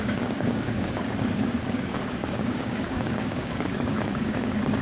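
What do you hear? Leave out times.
Steady heavy rain falling on leaves, pavement and pooled floodwater, with many close drops ticking.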